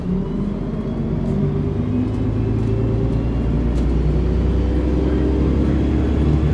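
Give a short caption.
Volvo Olympian double-decker bus's diesel engine heard from inside the passenger saloon as the bus pulls away and accelerates, its note climbing.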